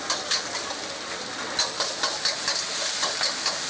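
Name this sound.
wok stir-fry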